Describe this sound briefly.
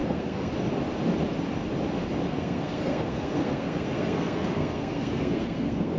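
Berlin U-Bahn train running between stations, heard from inside the car: a steady rumble of wheels on rail and traction equipment, with a few faint clicks.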